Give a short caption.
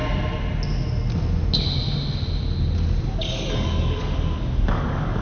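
Badminton rally.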